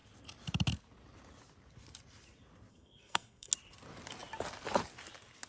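Axe blade, held by the head, shaving and notching a thin green stick: short quiet cutting scrapes and clicks about a second in and again around three and a half seconds, then a longer scraping stretch near the end.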